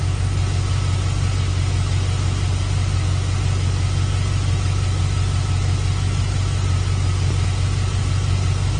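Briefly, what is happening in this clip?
A C4 Corvette V8 idling steadily, a low even hum with no revving.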